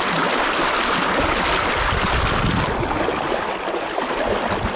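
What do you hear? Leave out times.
Steady rush of a salmon brook's flowing water.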